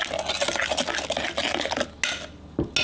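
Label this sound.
spoon stirring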